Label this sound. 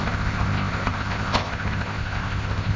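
engine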